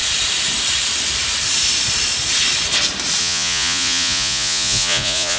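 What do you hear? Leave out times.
Laser cutting machine running as it cuts shapes out of a vinyl record: a loud, steady hiss of assist air blowing through the cutting nozzle, with a few brief breaks.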